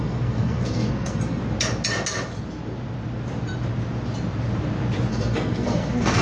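Steady low hum of kitchen machinery with sharp metal clicks and clinks from a steel skewer handled against a steel bowl, about two seconds in, and a louder clattering, noisy stretch near the end.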